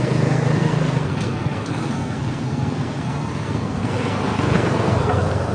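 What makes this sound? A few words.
engine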